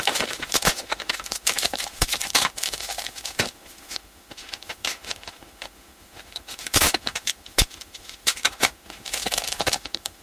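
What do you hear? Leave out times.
Adhesive tape being pulled off the roll and wrapped around a broken plastic alarm clock: irregular ripping and crackling with sharp clicks and knocks of the plastic casing being handled.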